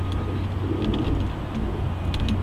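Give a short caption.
Outdoor background: a steady low rumble of road traffic.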